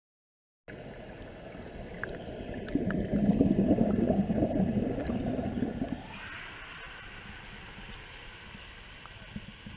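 Water bubbling and gurgling, loudest about two and a half to four and a half seconds in, then changing abruptly to a quieter steady hiss.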